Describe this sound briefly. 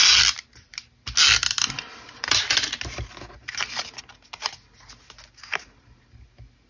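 Adhesive tape runner (a snail-type runner) pulled across card stock in short strokes, each a brief scratchy, ratcheting zip.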